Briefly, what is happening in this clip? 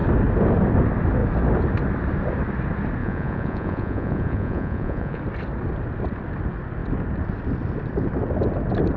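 Wind buffeting the microphone of a small camera on a moving bicycle, a loud, dense rumble with scattered light clicks and rattles.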